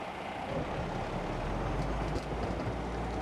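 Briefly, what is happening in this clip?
Fire engine's diesel engine running at low speed as the truck manoeuvres, its note rising and easing off in steps.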